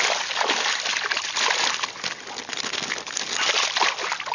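Fish thrashing in a landing net at the water's surface beside a kayak: a continuous run of splashing and sloshing.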